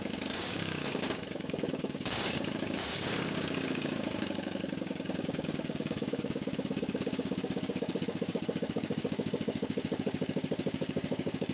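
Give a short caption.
Small single-cylinder OHV engine, a Motoyama, running with a steady firing beat.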